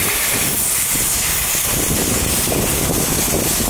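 Steady hiss with a low rumble underneath: outdoor background noise, with no speech.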